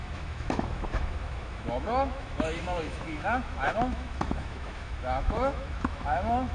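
Tennis ball struck by a racket: about four sharp hits spaced a second and a half to two seconds apart, the first the loudest, in a forehand and backhand hitting drill.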